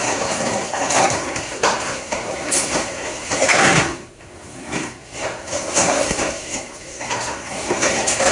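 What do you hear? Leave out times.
Plastic push-walker toy rolling and scraping over a tile floor, with a few louder clattering knocks.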